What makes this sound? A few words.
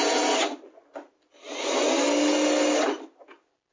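cordless drill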